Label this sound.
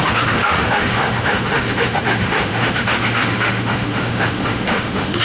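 dog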